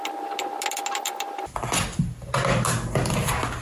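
A metal fork clicking and scraping quickly against a glass bowl while stirring pasta. Partway through the sound changes abruptly to a different room sound with a few scattered light taps and clicks.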